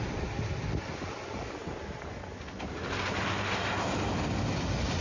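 Vehicle driving through deep floodwater at a ford, water splashing and surging, growing louder from about three seconds in, with wind on the microphone. A single sharp knock about a second in.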